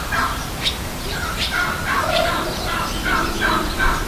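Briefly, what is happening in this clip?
Barn bird chorus: runs of quick, repeated chattering calls from domestic fowl, with scattered high chirps from small birds.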